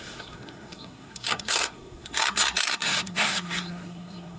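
Socket wrench ratcheting on timing-cover bolts: two short bursts of metallic clicking about a second in, then a quicker run of them about a second later.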